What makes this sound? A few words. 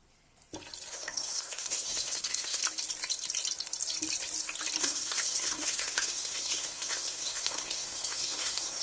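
frying oil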